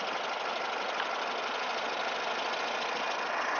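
A vehicle engine idling steadily, broken by a brief dropout near the end.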